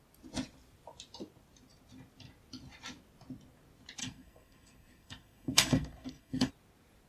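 Clicks and knocks of a soldering iron's 5-pin DIN plug being pulled out of one soldering station's socket and pushed into another's, with small handling clicks between. The loudest clicks come about five and a half seconds in.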